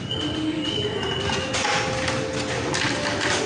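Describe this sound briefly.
Light clicks and taps of a plastic RC toy jeep's body and wheels being handled and turned in the hands.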